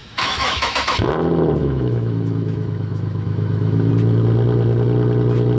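Nissan 370Z's 3.7-litre V6 being started: a short burst of cranking, the engine catches with a quick rev about half a second in, then settles into a steady idle.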